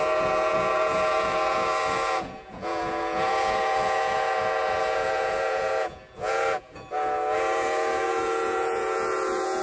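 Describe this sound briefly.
A 2-10-0 steam locomotive working under power.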